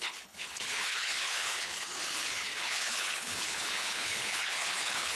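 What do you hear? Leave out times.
Aerosol can of polyurethane mounting foam hissing as foam is run from its straw nozzle along the floor-to-side joint of a trailer bed to seal the gap.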